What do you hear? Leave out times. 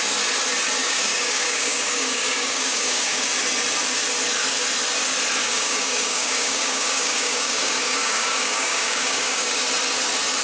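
Vapor blasting gun spraying a jet of water and abrasive slurry driven by compressed air onto an aluminium motorcycle cylinder head inside a blast cabinet, a steady loud hiss as it strips carbon and old deposits.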